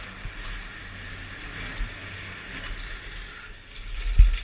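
Chairlift running as the chair pulls out of the base terminal: a steady low mechanical rumble with hiss, and one low thump about four seconds in.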